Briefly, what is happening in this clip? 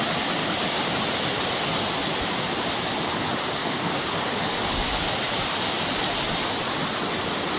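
Waterfall: water cascading over boulders, a steady loud rushing.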